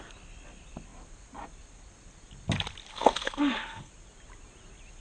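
A hooked bass splashing and thrashing at the surface beside a kayak, a short cluster of sharp splashes about three seconds in.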